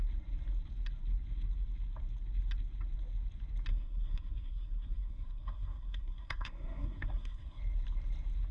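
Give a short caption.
Water rushing and splashing along a Hobie 16 catamaran's hull under sail, with wind buffeting the microphone as a steady low rumble.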